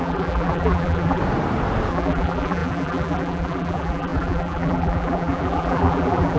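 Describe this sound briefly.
Road traffic noise.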